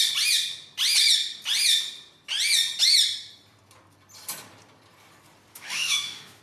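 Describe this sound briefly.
Indian ringneck parakeet squawking.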